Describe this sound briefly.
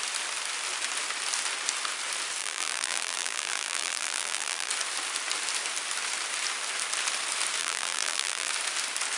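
Steady rain falling, a dense even hiss of many small drops.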